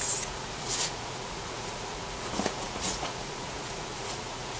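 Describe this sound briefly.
A few brief rustles and scuffs of a bed sheet as a cat moves about on it, over a steady background hiss.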